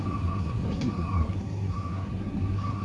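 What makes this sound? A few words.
reversing alarm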